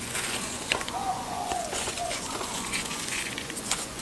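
Artist tape being peeled slowly off watercolor paper: a faint crackle with a few small clicks.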